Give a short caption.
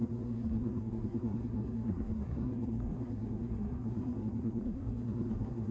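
A steady low rumble with a droning hum held on two low pitches, unchanging throughout, like heavy machinery or traffic noise.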